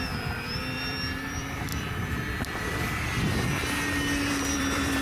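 Radio-controlled model airplane's motor and propeller whining in flight, a steady whine that wavers slightly in pitch as the plane moves. A single sharp click about two and a half seconds in.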